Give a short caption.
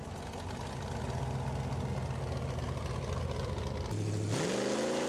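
Pickup truck engines revving hard as the trucks pull against each other in a tug-of-war.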